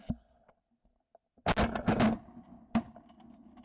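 Shotguns firing: a thump near the start, then a quick volley of several shots about halfway through, and one more shot about a second later.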